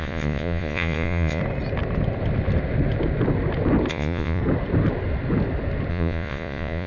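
Longboard wheels rolling over asphalt in a steady low rumble, with small ticks from bumps and cracks in the road and wind buffeting the microphone.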